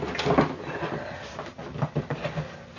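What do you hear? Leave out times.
A cardboard shoebox being handled and its lid lifted open.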